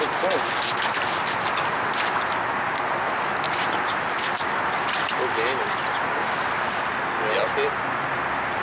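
Steady outdoor hiss with faint, indistinct distant voices and a few sharp clicks in the middle and near the end.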